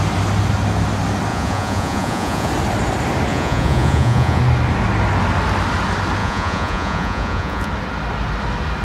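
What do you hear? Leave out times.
Street traffic.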